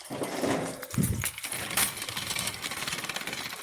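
Shopping cart rattling as it is pushed along the store floor: a dense, uneven run of small metallic clicks and knocks, with a dull thump about a second in.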